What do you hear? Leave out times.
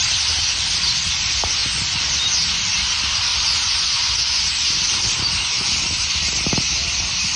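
A large flock of starlings chattering together, their massed calls blending into a steady high-pitched hiss. A few low rumbles come and go.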